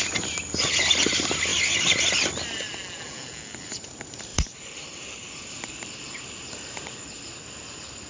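Rustling handling noise for about three seconds, then a single sharp click about four and a half seconds in, with a steady high drone of insects underneath.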